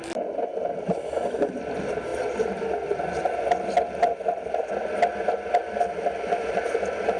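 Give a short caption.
Underwater wet stick-welding arc on a steel pile, a steady crackling buzz with streams of gas bubbles, as a diver welds a sacrificial anode in place.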